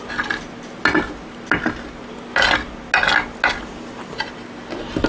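Spoon scraping and clicking against a plate in about half a dozen short, separate strokes, scooping up the last scraps of food.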